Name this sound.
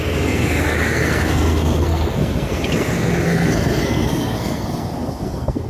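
jet and traffic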